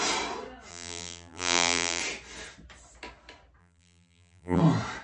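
A man breathing hard through bent-over rows with a resistance-band bar: loud, forceful breaths in and out in the first couple of seconds, then a short grunt falling in pitch near the end.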